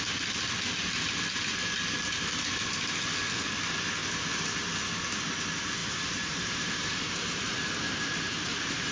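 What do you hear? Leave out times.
N-scale model trains running through a hidden staging yard and helix: a steady whir of small electric locomotive motors and wheels on the track, with a faint steady whine.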